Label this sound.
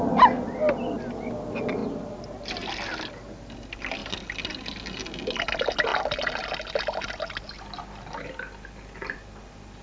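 water splashing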